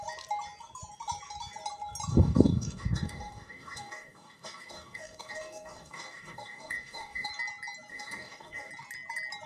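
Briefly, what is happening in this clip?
A flock of grazing sheep: a steady clinking of many bells with occasional bleats.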